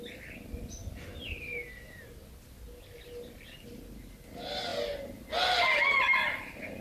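Kitten mewing: a faint falling mew about one and a half seconds in, then two more, the louder one about five and a half seconds in.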